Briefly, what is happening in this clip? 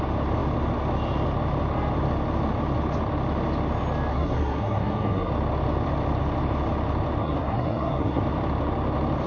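Caterpillar C9 ACERT diesel engine of a Neoplan AN459 articulated transit bus, heard from on board, running steadily.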